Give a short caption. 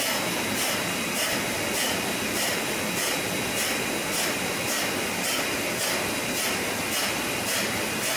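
Kapalabhati breathing.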